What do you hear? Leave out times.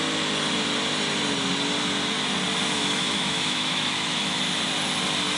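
Light super stock pulling tractor's turbocharged engine at full power under sled load, with a high steady turbo whistle over the engine noise.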